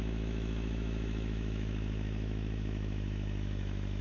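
Massey Ferguson tractor's diesel engine running at steady revs under load while plowing deep snow with a rear blade. The sound cuts off suddenly near the end.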